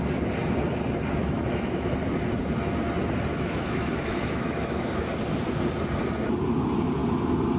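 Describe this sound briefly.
Four turbofan engines of a C-17 Globemaster III cargo jet running on the ground, a steady jet noise.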